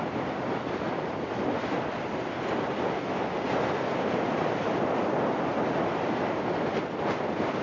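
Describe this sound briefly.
Gusty wind of around 20 mph blowing across the microphone: a steady rushing noise that swells and eases a little.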